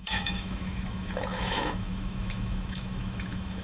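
Eating ramen: a metal utensil clinks against the bowl with a short ring near the start and again near the end, with chewing and mouth noises in between.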